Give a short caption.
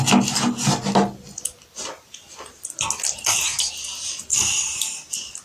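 Wet squelching and smacking of mashed food being squished and smeared by small hands on a table.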